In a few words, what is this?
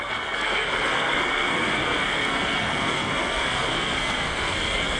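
water skiing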